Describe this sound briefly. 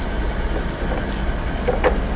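Small metallic clicks and knocks as a key unlocks and opens a motorcycle's fuel filler cap, over a steady low rumble.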